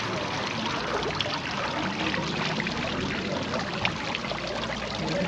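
Steady trickling of running water, a dense patter of small splashes with no pauses.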